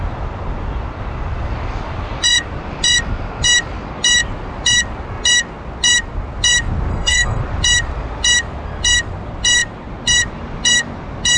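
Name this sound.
drone buzzer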